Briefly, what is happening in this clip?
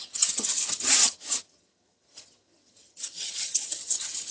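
Hand rubbing salt into a slab of honeycomb with bee larvae on an aluminium tray.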